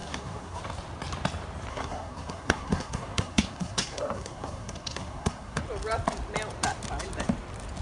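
A horse's hooves knocking at an irregular walking pace as it steps from the dirt trail up onto a wooden balance beam.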